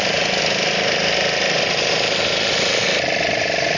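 Outboard motor of a small fishing boat running steadily on the water, its note shifting slightly about three seconds in.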